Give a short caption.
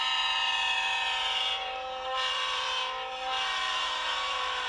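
A locomotive's multi-note horn sounds a long, steady chord.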